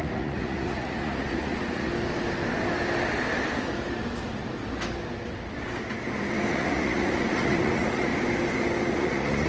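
MTR Tung Chung Line train running into the station platform: a steady rumble of the moving train with a constant hum and a higher whine that grows stronger about five and a half seconds in.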